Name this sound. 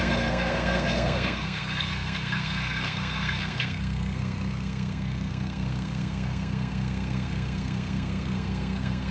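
chainsaw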